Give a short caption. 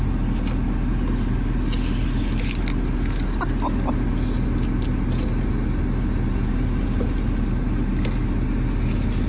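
Pickup truck engine idling steadily, a low even hum heard from inside the cab.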